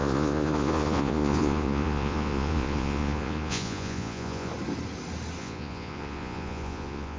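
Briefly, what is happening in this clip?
Hino 500 diesel flatbed truck passing close.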